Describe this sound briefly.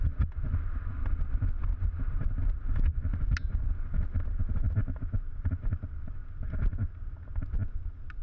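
Wind buffeting a GoPro action camera's microphone as a mountain bike rides downhill on a dirt trail. Tyre noise on dirt runs throughout, with frequent rattles and knocks from the bike over bumps.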